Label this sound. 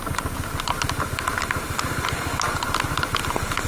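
rain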